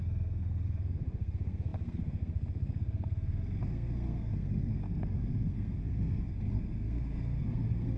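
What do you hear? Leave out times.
KTM 390 Adventure's single-cylinder engine running steadily while riding, with a few faint knocks.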